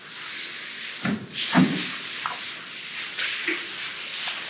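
Rustling of costumes and shuffling steps on a wooden stage as costumed children move about, with a couple of soft thumps about one and one and a half seconds in.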